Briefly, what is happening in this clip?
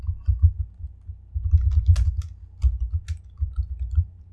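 Typing on a laptop keyboard: irregular key clicks and taps with dull low thuds under them.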